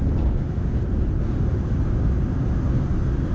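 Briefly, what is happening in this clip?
Daegu Metro Line 3 monorail car in motion, heard from inside the cabin: a steady low running rumble that holds an even level throughout.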